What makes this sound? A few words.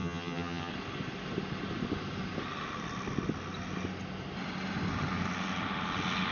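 tractor engine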